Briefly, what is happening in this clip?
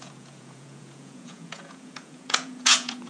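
Plastic clicks and scraping from a CSJ S162 drone's remote controller being handled and its fold-out phone holder being pulled open.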